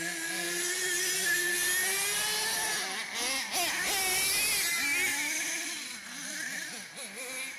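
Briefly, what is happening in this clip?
Nitro RC monster truck's small two-stroke glow engine revving up and down over and over, its pitch rising and falling with the throttle.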